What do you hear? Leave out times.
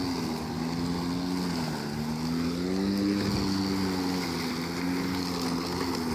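A Homelite UT13124 20-inch corded electric lawnmower runs, its motor and blade cutting through tall grass.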